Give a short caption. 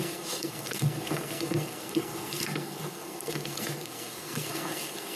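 Plastic hook clicking and scraping against the pegs of a Rainbow Loom as rubber bands are lifted off. Irregular small clicks and taps.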